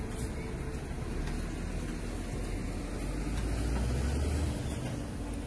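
Road traffic passing close by: a steady rumble of car engines and tyres, swelling as a vehicle goes past about three and a half seconds in.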